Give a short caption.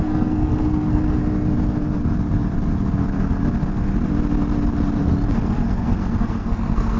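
Motorcycle engine running at a steady cruising pace under a constant rush of low noise.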